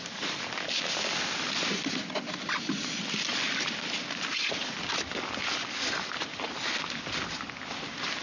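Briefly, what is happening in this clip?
Large zucchini leaves and hollow stems rustling as the plants are handled, with irregular crackles and snaps as zucchini are cut from the vine with a knife.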